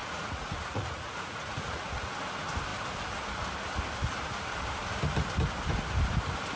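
Steady rain falling, an even hiss throughout. A few short low thumps come through it, one about a second in and several near the end.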